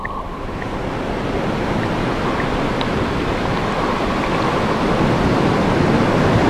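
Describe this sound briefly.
Sea waves and surf washing steadily.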